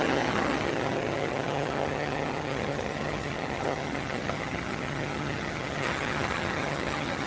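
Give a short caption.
A steady engine hum, like an idling motor.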